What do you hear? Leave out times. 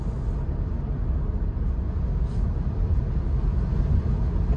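Steady low road and wind noise inside a moving 2022 Honda Insight with the sunroof open, tyres rumbling on the pavement.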